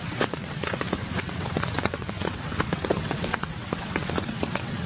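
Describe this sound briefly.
Rain falling on forest leaves: a dense, continuous crackle of countless small drops. Underneath runs a low, steady drone that swells and fades.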